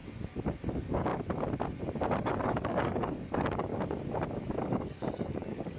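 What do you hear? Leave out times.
Wind buffeting the microphone aboard a moving river tour boat, over the boat's steady low running noise, with indistinct talk of people aboard.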